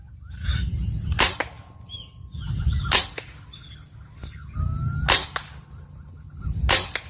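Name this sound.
air rifle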